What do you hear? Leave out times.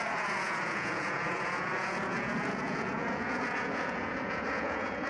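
F-16 fighter jet passing overhead.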